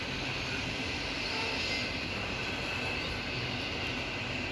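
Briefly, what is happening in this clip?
Double-stack container well cars rolling past on the rails: a steady rumble of wheels on track, with a faint high wheel squeal running over it.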